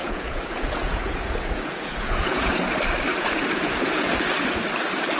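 Shallow river water flowing and rippling: a steady rush that grows a little fuller about halfway through.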